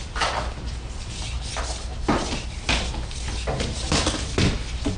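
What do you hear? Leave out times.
12-2 Romex cable being pulled through the wall cavity in hand-over-hand tugs.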